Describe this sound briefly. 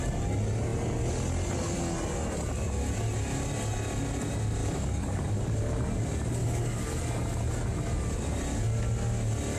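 LS6 V8 in a Porsche 914 being driven hard through an autocross course, heard from inside the cabin, its revs rising and falling over and over through the turns.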